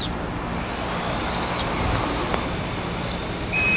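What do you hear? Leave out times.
Small birds chirping, short high calls repeated irregularly over steady outdoor background noise.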